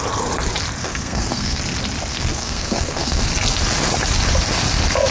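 Beef intestines sizzling in a hot frying pan: a steady frying hiss that grows louder about three seconds in, with a few faint clicks.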